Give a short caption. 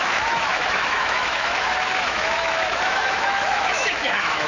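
Studio audience applauding steadily, with scattered cheers and shouts through the clapping.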